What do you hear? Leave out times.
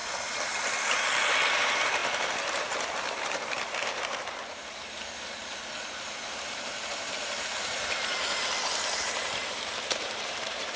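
Motorized LEGO train running on plastic LEGO track.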